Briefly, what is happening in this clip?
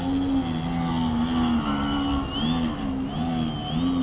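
Electric RC aerobatic plane's E-flite Park 400 brushless motor and propeller buzzing.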